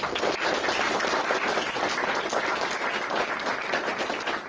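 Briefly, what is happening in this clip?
Audience applauding.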